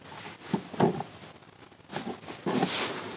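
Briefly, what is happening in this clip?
Handling noise from a handheld phone: scattered light clicks and fabric rubbing against the microphone.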